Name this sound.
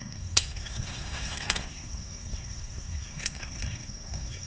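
snapping twigs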